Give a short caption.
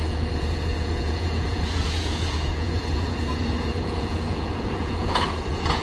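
Diesel engine of a Hyundai tracked excavator running steadily.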